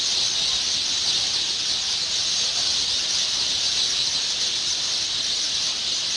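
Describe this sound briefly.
A large flock of house sparrows chirping together in the trees at their evening roost, a dense, continuous high-pitched chatter that never pauses.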